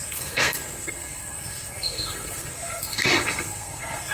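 Two short, sharp rustles about three seconds apart from hands working a fishing line and hook at close range. A rooster starts to crow just before the end.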